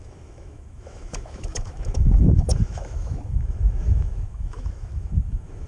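Wind gusting on an action-camera microphone, an uneven low rumble that is loudest about one and a half to two and a half seconds in, with a few short, sharp high ticks scattered through it.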